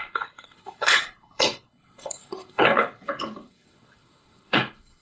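Tarot cards being shuffled and slapped down on a table: a handful of short, sharp card sounds, a second or so apart.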